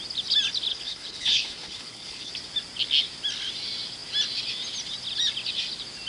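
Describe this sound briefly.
Birds chirping and calling in many short, quick notes, over a steady high-pitched whine.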